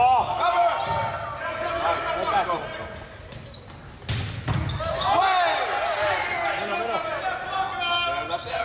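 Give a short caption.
Volleyball rally in an echoing gymnasium: sharp smacks of the ball being hit, mixed with loud shouts and yells from players and spectators.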